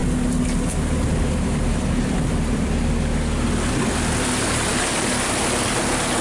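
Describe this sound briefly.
Vehicle engine running steadily while the vehicle drives slowly through floodwater on a dirt track, heard from inside the cab.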